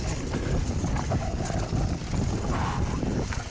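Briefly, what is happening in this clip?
Mountain bike riding down a woodland dirt trail, heard from a camera on the rider: wind rumbling on the microphone, with tyre noise and a constant clatter of small knocks and rattles from the bike over the bumps.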